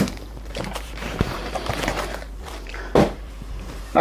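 Cardboard box and plastic-wrapped rolls of beer mats being handled: rustling, with two sharp knocks, one near the start and one about three seconds in, as rolls are set down on the counter. A louder short sound comes near the end.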